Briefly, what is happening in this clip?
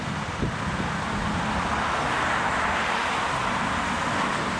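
Electric tram pulling into a stop and halting at the platform, with a steady hum and hiss from its running gear and street traffic behind.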